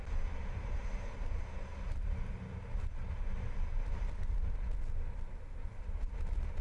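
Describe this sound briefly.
Wind buffeting a helmet camera's microphone as a downhill mountain bike rolls fast over a dusty dirt and gravel trail, tyres hissing on the loose surface, with a few knocks from bumps.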